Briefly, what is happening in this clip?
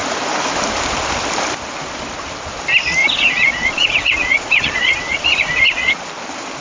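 Steady sound of flowing water.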